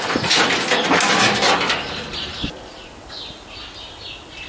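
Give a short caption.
TCM angle grinder running steadily under load.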